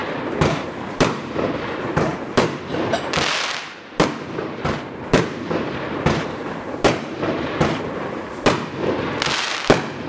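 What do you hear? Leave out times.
A 25-shot firework cake (SRPYRO Monster Race) firing.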